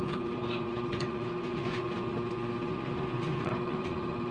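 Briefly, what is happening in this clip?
Steady electrical hum, with a few sharp clicks and soft mouth sounds of someone chewing crispy deep-fried pork belly (bagnet).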